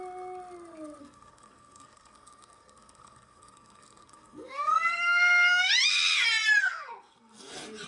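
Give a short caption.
Angry cat caterwauling: three long, drawn-out threat yowls. The first falls in pitch.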